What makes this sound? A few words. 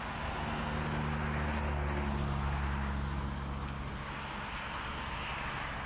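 engine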